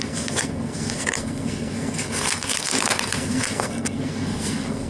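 Plastic bag of a nanoblock kit crinkling as it is handled and turned over. It gives a few sharp crackles at first, then a quick flurry of them about two and a half seconds in.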